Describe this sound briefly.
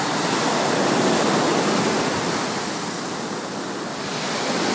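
Ocean surf breaking and washing up a sandy beach: a continuous rush of waves that swells and eases slightly.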